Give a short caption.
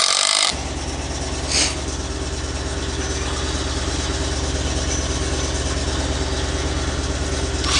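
Compact TYM tractor's diesel engine running steadily at idle, with a few light knocks.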